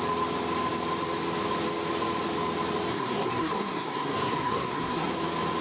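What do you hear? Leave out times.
Cessna 172 Skyhawk's piston engine and propeller droning steadily in flight, heard from inside the cockpit, with a constant pitch and a rushing airflow noise over it.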